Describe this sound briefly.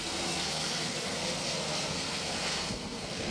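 Low-flying Black Hawk-type military helicopter passing overhead, its rotor and engine noise loud and steady, mixed with wind buffeting the phone's microphone.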